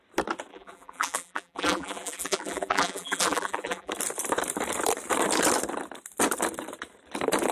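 Close, loud crinkling and rustling handling noise, with many sharp clicks, from hands fumbling right at the microphone. It starts in earnest about two seconds in and comes in long crackly stretches with brief gaps.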